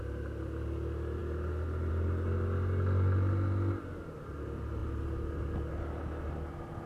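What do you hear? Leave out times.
Honda CG 160 Fan motorcycle's single-cylinder engine pulling under throttle, rising in pitch and loudness.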